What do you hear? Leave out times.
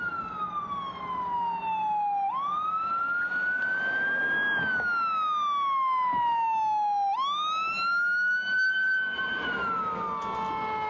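Fire truck siren going through its tones.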